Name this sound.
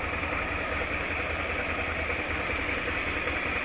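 motorcycle engine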